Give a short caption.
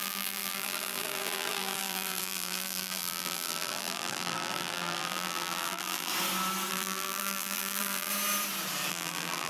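Several Yamaha cadet racing karts' small two-stroke engines running hard in a pack. Their overlapping pitches keep rising and falling as the karts lift and accelerate through the corners.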